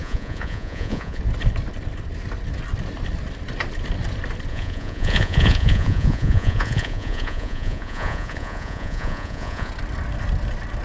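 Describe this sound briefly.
Gearless bicycle being ridden over a rough dirt track: the frame and parts rattle and knock irregularly over a steady low rumble of the ride.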